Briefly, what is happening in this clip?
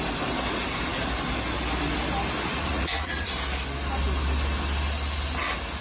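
Fibre laser cutting machine cutting metal plate: a steady hiss of the assist-gas jet over a low machine hum.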